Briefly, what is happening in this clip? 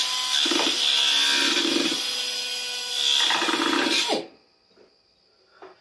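Pneumatic cut-off tool's small abrasive wheel cutting into a Corvette's firewall, its high whine swelling and dipping as the disc bites and eases off.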